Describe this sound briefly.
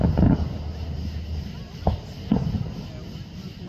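Aerial fireworks shells bursting overhead in a string of about eight sharp bangs at irregular intervals.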